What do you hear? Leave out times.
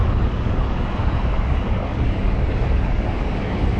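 Car rolling slowly over a gravel lot: a steady low rumble of tyres and engine.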